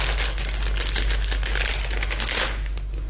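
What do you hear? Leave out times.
Ice cream wrappers being torn open and crinkled by hand as two people unwrap ice cream bars.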